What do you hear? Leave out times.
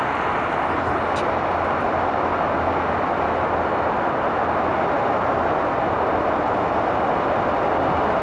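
Distant jet airliner engines running at power: a steady rushing noise that slowly grows louder.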